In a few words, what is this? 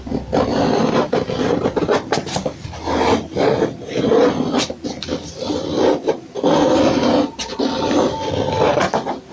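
compass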